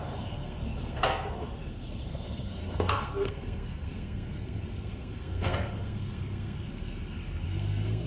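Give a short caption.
A few separate sharp knocks and clicks as a fuel filler cap, a funnel and a metal jerry can are handled, over a steady outdoor background with birds chirping.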